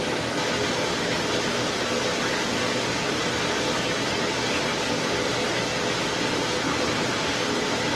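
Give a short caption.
Top-loading washing machine running with water in the tub: a steady hum from the machine under continuous churning and splashing of water.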